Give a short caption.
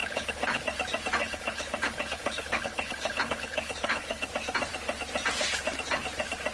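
Small Böhm Stirling hot-air engine with glass piston and cylinder running, giving a faint, rapid, even ticking.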